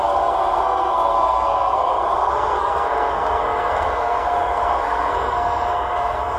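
Radio-controlled scale Fendt 1050 tractor running, a steady pitched mechanical whine that dips in pitch about two seconds in and then comes back up.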